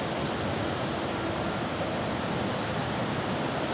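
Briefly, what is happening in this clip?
Steady outdoor background noise in a park, with a few faint, short high chirps scattered through it.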